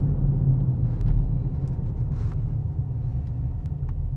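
Steady low rumble of a car driving, heard from inside the cabin, easing a little toward the end, with a few faint ticks.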